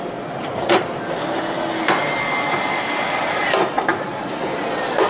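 Motorcycle assembly-line noise: a steady hiss, a power tool whining at one steady pitch for about a second and a half midway, and several sharp clicks and clanks of tools on metal parts.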